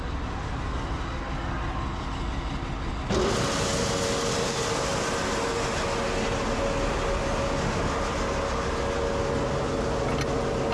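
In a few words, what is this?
grain auger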